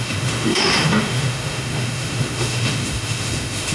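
Cloth handling: a heavy monastic robe being swung and wrapped around the shoulders, with one short, sharp rustling swish about a second in, then faint rustles.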